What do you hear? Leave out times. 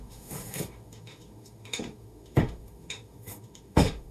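Irregular knocks and clacks of painting supplies being picked up and set down on a tabletop, including a plastic paint tray and a cup of brushes.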